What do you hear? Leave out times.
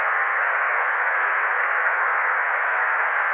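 A steady, dull hiss of ambient noise with no highs or deep lows, and no tones or rhythm in it, slowly easing off a little.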